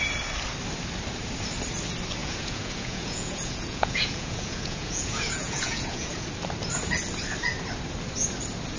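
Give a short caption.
Small birds chirping.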